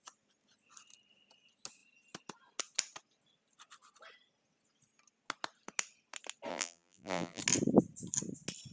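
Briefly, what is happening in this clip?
Scattered small metal clicks, clinks and handling noises as pistons and a connecting rod are handled and fitted into a Perkins diesel engine block.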